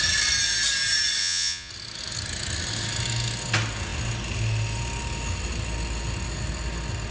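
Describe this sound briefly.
Handheld angle grinder grinding a steel beam during surface preparation.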